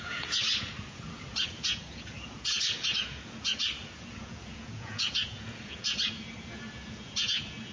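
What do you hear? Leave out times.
Small birds chirping over and over in short, sharp high notes.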